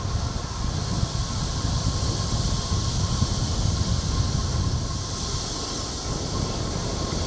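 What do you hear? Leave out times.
Wind rushing over a moving bicycle-mounted camera's microphone while riding: a heavy, gusty low rumble.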